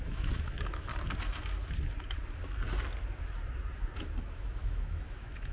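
Dry cat kibble poured into a plastic food tray: a rattling patter of small pieces for about two and a half seconds, starting about half a second in, with a few more clicks a little later. A steady low rumble runs underneath.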